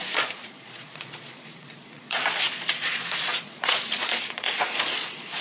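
Paper pages and cards of a handmade journal being turned and handled: soft, irregular rustling and flapping of paper, with a quieter lull about half a second in.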